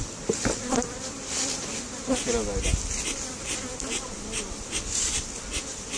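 Honey bees buzzing around an opened wooden box hive, a steady hum, with one sharp knock about half a second in.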